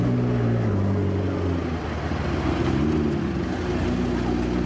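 McLaren 650S's twin-turbo V8 running at low speed as the car creeps through traffic, with a brief rise in revs near the start and again about three seconds in.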